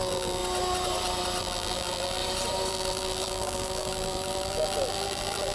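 Electric RC model airplane's motor and propeller whining steadily as the plane takes off and climbs. The pitch drops a little at the start, then holds steady.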